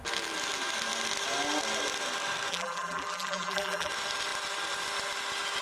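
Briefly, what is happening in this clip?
A few low thumps.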